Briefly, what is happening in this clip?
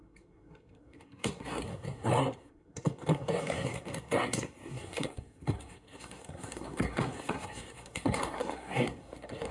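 Cardboard shipping box and its packing material being handled and opened: irregular crinkling, rustling and tearing, with a few sharp knocks.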